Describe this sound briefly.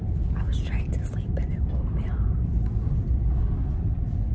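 Steady low rumble of the ferry's engines and hull, heard from inside a passenger lounge on a rough crossing.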